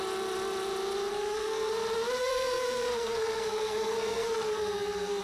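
Brushless motors and propellers of a 230mm FPV racing mini quadcopter in flight, heard close up from its onboard camera: a steady, loud whine that rises in pitch about two seconds in as the throttle comes up, then holds.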